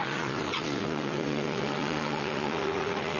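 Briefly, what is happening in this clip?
Racing saloon cars running hard past the track edge, their engine notes climbing through the gears. More than one car is heard at once.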